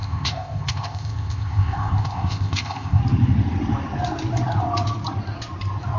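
Scattered light clicks and taps of a smartphone's opened plastic frame being handled and a small screwdriver working on its internal screws, over a steady low hum.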